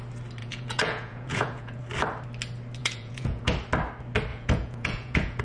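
Chef's knife chopping on a wooden butcher-block cutting board, mincing onion and garlic. Spaced knocks at first, then a quicker steady run of about four or five strokes a second.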